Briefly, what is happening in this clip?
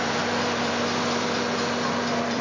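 Rail-mounted track-maintenance machines rolling through a grade crossing: a steady engine drone with a held hum over the rumble of their wheels on the rails. Through it comes a rapid, even ringing from the crossing signal's bell.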